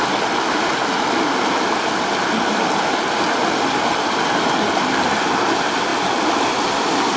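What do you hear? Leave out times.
River water rushing over rocks in shallow rapids.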